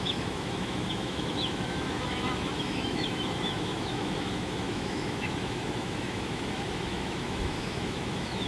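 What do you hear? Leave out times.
Outdoor insect buzzing over a steady low rush.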